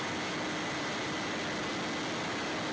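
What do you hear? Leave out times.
Electric motor and pusher propeller of a Bixler 3 foam RC plane running steadily in flight, heard from its onboard camera as a constant whine over a rush of airflow.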